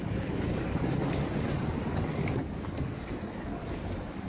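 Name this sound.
traffic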